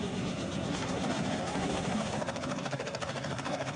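Aeronca 7DC Champion's four-cylinder engine and propeller running at low taxi power, a steady, evenly pulsing drone. The tone changes abruptly about two and a half seconds in, losing its deepest notes.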